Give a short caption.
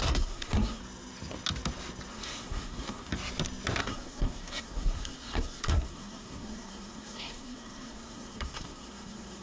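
Handling noise of a webcam being moved and set in place.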